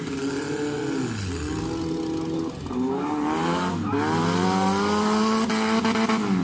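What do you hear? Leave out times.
Engines of several demolition derby cars revving up and down on a dirt track, their pitch rising and falling over and over as they accelerate and back off.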